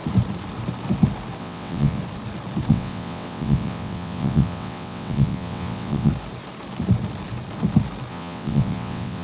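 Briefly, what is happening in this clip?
Rain beating on a car, heard from inside the cabin, as the windshield wipers sweep back and forth.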